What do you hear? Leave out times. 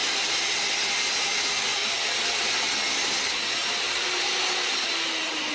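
Portable jobsite table saw running and cutting an OSB subfloor panel, a loud steady noise.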